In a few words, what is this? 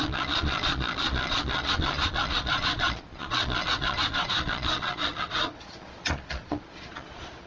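file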